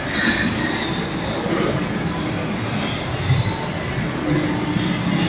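Rotary kiln plant running: a loud, steady mechanical noise with faint steady whines over it, and a brief hiss about half a second in.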